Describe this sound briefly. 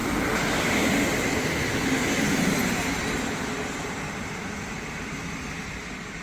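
Diesel railcar SA137-001 with a 120A trailer car pulling into the station platforms.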